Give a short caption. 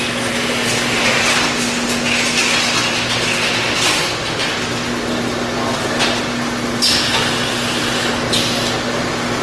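Liquid bottling line running: a steady machine hum over a constant clatter, with small knocks as bottles jostle on the rotary accumulation table.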